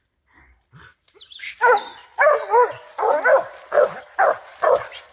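Squirrel-hunting dog barking steadily, about two barks a second, starting about one and a half seconds in.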